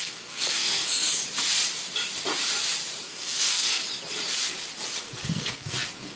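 A rabbit and a cat scuffling on a bed: short rustling bursts from paws on the bedsheet, with a few soft thumps about five seconds in.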